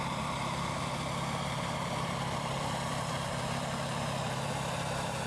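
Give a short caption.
Kirovets K-700-class tractor's diesel engine running steadily under heavy load as it drags a brake sled, with a high whine that slowly drops in pitch.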